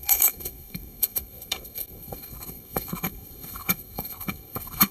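Knife slicing a sheet of fish cake into thin strips on a wooden cutting board: irregular knocks of the blade meeting the board, with two sharp, louder clicks near the start.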